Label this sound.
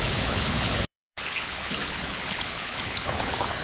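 rain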